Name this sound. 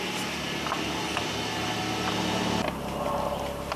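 ratchet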